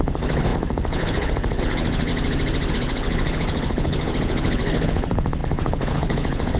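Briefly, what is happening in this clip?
Robinson R44 Raven II helicopter in flight, its rotor and engine making a steady drone with a fine rhythmic blade chop.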